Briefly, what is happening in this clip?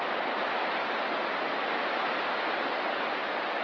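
Ocean surf on a rocky coast, a steady even wash with no separate wave breaks standing out.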